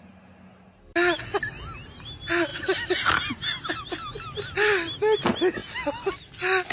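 Laughter with a short click at the start: after about a second and a half of low hum, high-pitched laughing breaks in as quick, repeated bursts that sometimes overlap.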